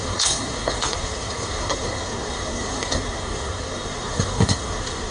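A few sharp mechanical clicks and clacks, the loudest about half a second in, another just after a second, fainter ones later, and a quick pair near the end.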